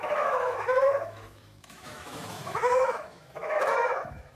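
An animal's repeated high calls, about four of them, each under a second long and rising then falling in pitch.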